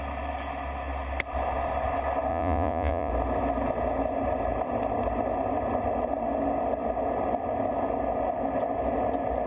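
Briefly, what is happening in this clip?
Flight-deck noise of a Dash 8-Q200 twin turboprop landing.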